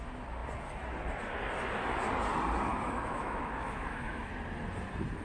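A vehicle passing on the street: a rushing noise that swells to a peak about halfway through and then fades away.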